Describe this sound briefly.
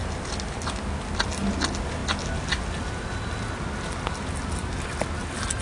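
A cat chewing and eating ham, with irregular sharp clicks and smacks of its mouth on the meat.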